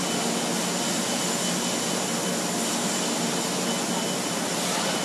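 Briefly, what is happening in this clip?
TEAM TD560-7 seven-block wire drawing machine running: a loud, steady mechanical noise of its spinning capstan blocks and drive motors, with a thin steady high whine.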